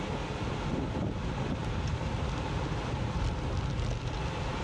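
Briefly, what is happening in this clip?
Wind rushing over an action camera's microphone on a fast bicycle descent, with steady tyre and road noise.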